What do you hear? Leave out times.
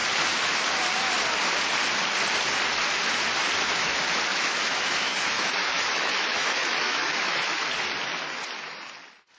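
An audience applauding steadily in a hall.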